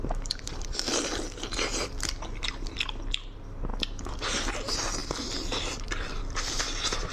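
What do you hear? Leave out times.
Close-miked biting and chewing of braised chicken, with crackling mouth sounds as meat is pulled from the bone with gloved hands. A steady low hum runs underneath.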